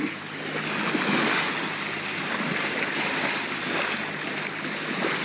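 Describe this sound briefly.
Sea water rushing along the bow of a moving boat, a steady wash with a few brief louder splashes.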